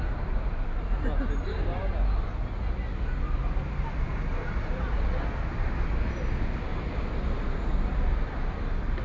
Hongkou District, Shanghai - soundwalk
Walking on the road, Binaural recording, Zoom H6+ Soundman OKM II
Hongkou, Shanghai, China